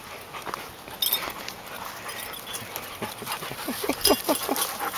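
Dogs playing rough on a dirt mound: paws scuffling and dogs panting, with a few short whining sounds about four seconds in.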